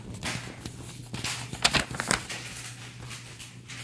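Paper pages of a paperback book being flipped by hand, a series of dry rustles and flicks with the sharpest ones about two seconds in.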